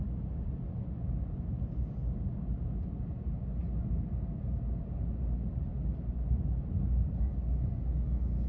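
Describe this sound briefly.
JR West 227 series 'Urara' electric train running, heard from the driver's cab: a steady low rumble of the train on the rails.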